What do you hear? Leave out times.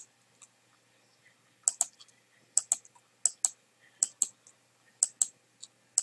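Computer mouse button clicking repeatedly, the sharp clicks often coming in quick pairs: double-clicks.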